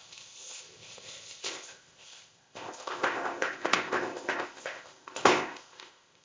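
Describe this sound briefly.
Irregular rustling and crinkling from hands working with a potted plant and its materials.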